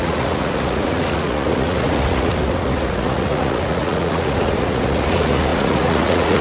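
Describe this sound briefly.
Waves and wind noise on the microphone.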